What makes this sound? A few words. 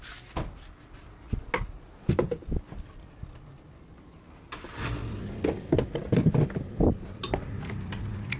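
wooden case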